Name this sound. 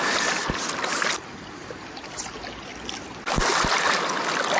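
river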